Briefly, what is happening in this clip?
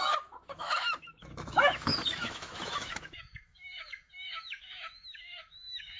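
Two chickens held upside down by the legs calling and flapping their wings.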